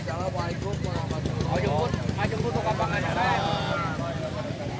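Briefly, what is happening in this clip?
Voices of a group of people chatting outdoors, over a steady low hum.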